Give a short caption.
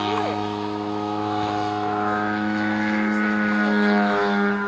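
Desert Aircraft 100 cc twin-cylinder two-stroke petrol engine of a large radio-controlled Yak 54 model airplane running in flight.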